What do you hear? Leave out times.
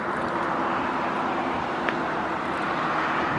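Boeing 747-8's four GEnx turbofan engines running at taxi idle as the jet rolls past.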